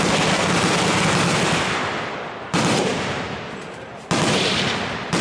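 Minigun firing four bursts at a very high rate of fire, each starting abruptly as a continuous buzzing roar and trailing off in echo. The first burst is the longest.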